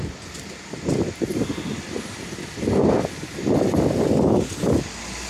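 Double-decker bus running as it pulls past close by, with a few loud, rough, irregular bursts of noise over it in the second half.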